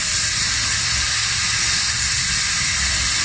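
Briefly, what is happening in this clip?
Hand-held plasma torch cutting through 20 mm mild steel plate: a loud, steady hiss of the plasma arc and cutting-air jet, with a low rumble underneath.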